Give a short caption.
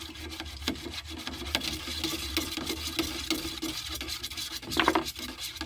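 A stirring stick scraping round the inside of a metal can of flat wall enamel paint as the paint is mixed.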